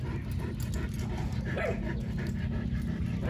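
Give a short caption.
Belgian Malinois–aspin mix dog panting.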